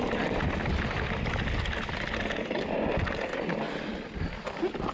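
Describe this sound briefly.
Mountain bike being ridden over a rough trail: tyres on loose ground, clatter from the bike, and wind on the microphone.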